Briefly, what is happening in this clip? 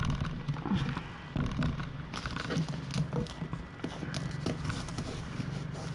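Mother cat purring steadily in a slow even rhythm, with scattered small clicks and rustles as her nursing kittens move against her and the fleece bed.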